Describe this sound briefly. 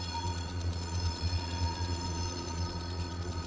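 Wheeling & Lake Erie freight train rolling by with a steady low rumble.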